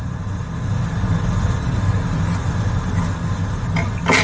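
A steady low mechanical hum runs throughout. Near the end come a few sharp clicks of a knife and squid pieces on a plastic cutting board.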